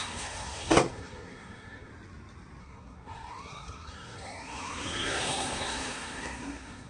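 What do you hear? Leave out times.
Arrma Mojave 4S RC short course truck's brushless electric motor whining, rising in pitch as it speeds up and passing by several times.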